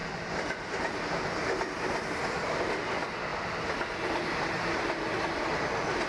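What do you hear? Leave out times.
JR 205 series electric commuter train passing close by: a steady rush of wheel and running noise with repeated clickety-clack as the wheels cross rail joints.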